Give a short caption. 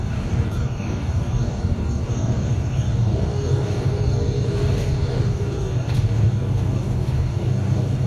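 Cummins L9 inline-six diesel engine of a double-decker bus, heard from the rear seats close to the engine, running steadily with the bus under way: a steady low drone with road and tyre noise over it.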